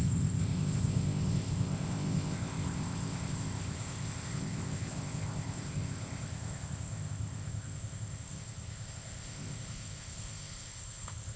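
Steady low outdoor rumble with a constant high-pitched whine above it.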